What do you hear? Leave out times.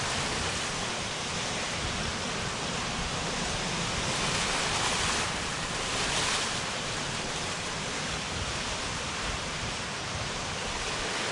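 Steady rush and hiss of water streaming past a sailing catamaran's hulls under way at speed, with wind buffeting the microphone.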